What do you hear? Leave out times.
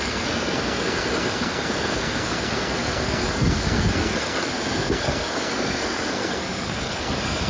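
Steady rushing of a stream pouring over rock ledges and chutes at the top of a waterfall.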